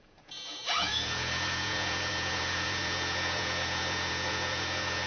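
Brushless RC motor spinning a propeller on a thrust stand, starting up sharply about half a second in and then running at a steady speed. A high steady whine sits over the lower propeller hum.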